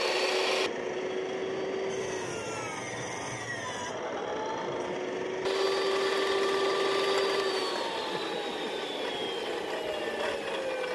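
Electric chop saw running as it cuts into a fully charged LiPo battery pack, the motor holding a steady whine, then winding down with a falling pitch over the last few seconds.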